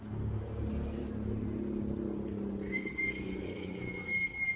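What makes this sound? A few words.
car engine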